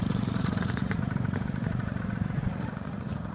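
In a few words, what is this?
scooter engine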